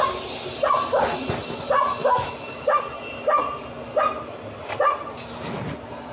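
A dog yipping in a run of short, high-pitched barks, about ten in quick, uneven succession, stopping about five seconds in.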